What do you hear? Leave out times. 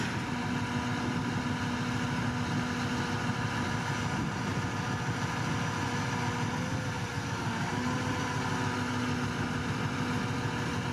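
Heavy crane truck diesel engine running steadily with a constant hum.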